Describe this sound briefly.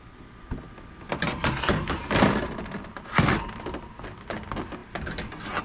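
Metal sheet pan scraping and clattering as it is slid out over the oven's wire rack and set down on the stovetop.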